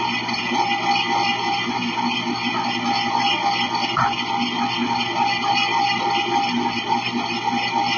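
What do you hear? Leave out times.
Electric ice cream maker running with a steady hum as it churns a batch of ice cream, while chopped almonds are added through the lid. A few sharp knocks of a knife and wooden cutting board break in, the loudest one early on.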